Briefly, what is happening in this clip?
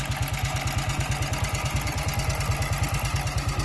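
Three-wheeled tractor's JAP engine running under way, with a rapid, even beat of firing strokes.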